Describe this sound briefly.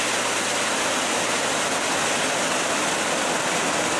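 River water rushing over rocks and spilling over a low weir, a steady rush.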